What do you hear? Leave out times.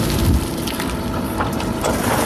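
Mahindra SX90 backhoe loader's diesel engine running steadily as the machine works.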